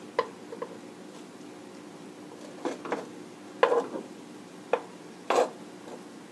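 Light, irregular clicks and taps of a utensil against a nonstick frying pan and a stainless steel mixing bowl, about eight in all, as egg-battered zucchini slices are laid into the pan one at a time.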